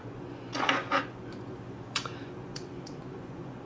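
Handling noise of makeup items, a compact and a brush being picked up and moved: two short rustles about a second apart, then two sharp little clicks.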